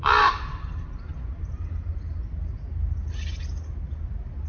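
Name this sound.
corvid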